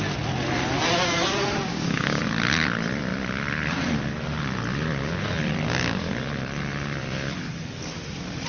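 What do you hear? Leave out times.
Several motocross bikes racing, their engines revving up and down as they climb and corner.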